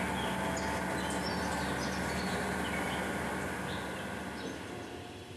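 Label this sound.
bird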